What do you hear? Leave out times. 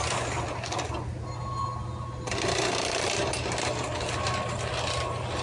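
USA Trains Hudson model steam locomotive's electric drive motor and running gear whirring steadily as it runs along the track, freshly lubricated.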